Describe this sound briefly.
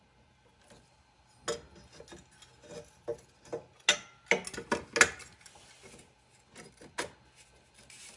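Aluminium rear end cover of a small generator's alternator being handled and fitted over the stator: irregular metal clinks and knocks.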